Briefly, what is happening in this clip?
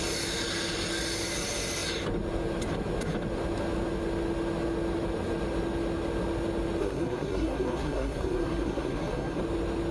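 Steady in-flight noise inside a refuelling tanker aircraft.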